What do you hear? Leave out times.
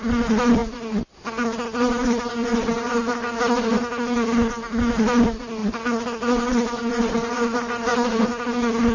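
A fly buzzing.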